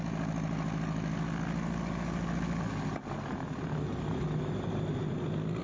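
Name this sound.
airplane engine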